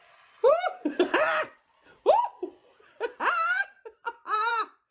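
A woman laughing in about five separate bursts, each one swooping up and down in pitch.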